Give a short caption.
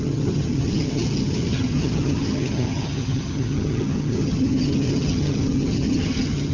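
SBB InterRegio train passing slowly alongside.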